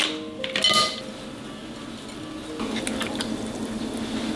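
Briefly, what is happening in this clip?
Ceramic bowls and plates clinking and knocking as they are handled and set down on a wooden table, with scattered sharp clicks from chopsticks and a plastic tray.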